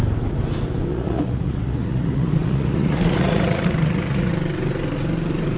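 Motorcycle engine idling steadily, swelling briefly about halfway through.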